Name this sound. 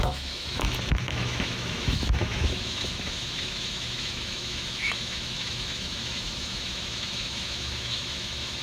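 rain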